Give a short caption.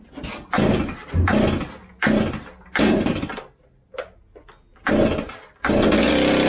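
Stihl MS 290 two-stroke chainsaw, converted to an MS 390, being pull-started.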